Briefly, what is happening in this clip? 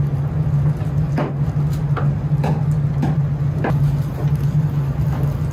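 Long cooking chopsticks clicking and scraping against a rectangular tamagoyaki pan as egg is worked and rolled in it, a sharp tap every so often over a steady low hum.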